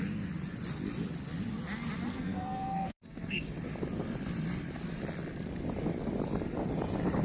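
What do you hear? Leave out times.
Trials motorcycle engines running at low revs, the pitch rising and falling with throttle blips as riders pick their way over obstacles.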